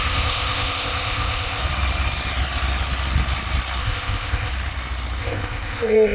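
Mahindra Arjun Novo tractor's diesel engine running steadily while pulling a tined implement through ploughed soil: a constant low rumble.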